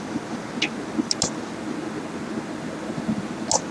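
A few sharp computer-mouse clicks over near silence: a faint one about a second in, a quick pair just after, and one more near the end.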